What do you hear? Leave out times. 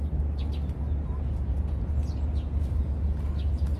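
Small birds chirping in short, scattered high calls over a steady low rumble of background noise.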